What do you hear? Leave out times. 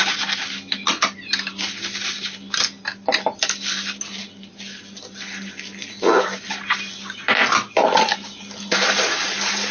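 Dishes being washed by hand in a sink: glass bowls, a metal slotted spoon and a plastic colander clink and clatter against each other as a soapy sponge scrubs them.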